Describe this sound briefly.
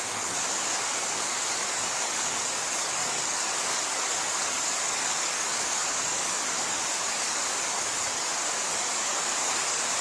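Steady rain falling on leaves and flooded ground, an even hiss that holds at the same level throughout.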